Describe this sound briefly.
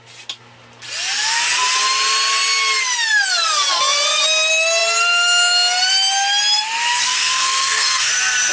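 Handheld trimmer router cutting a groove into a wooden panel along a clamped guide.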